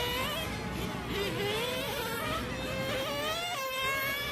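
Several nitro RC cars' small glow-fuel engines buzzing at high revs, the whining pitch rising and falling again and again as the cars throttle up and ease off around the track.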